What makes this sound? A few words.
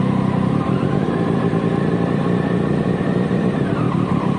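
motorcycle engine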